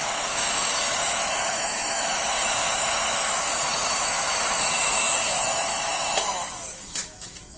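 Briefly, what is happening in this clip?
Electric heat gun running steadily, its fan blowing air with a high whine over the rushing sound, used to push wet resin into wave lines.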